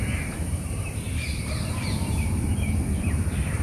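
Outdoor ambience: a steady low rumble with a few faint, scattered bird calls.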